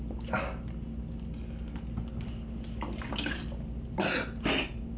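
A person coughing: a few soft coughs or breaths, then two loud, short coughs about half a second apart near the end, over a low steady room hum.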